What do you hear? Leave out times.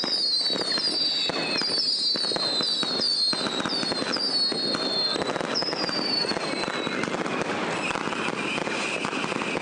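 Ground fireworks going off: a fountain sprays sparks with a steady rushing hiss.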